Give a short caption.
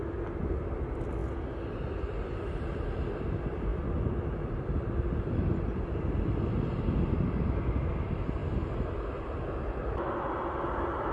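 Antonov An-225 Mriya's six turbofan engines running at taxi power: a steady jet engine rumble.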